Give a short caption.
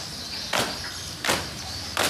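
A flag-raising squad marching in step on a concrete yard.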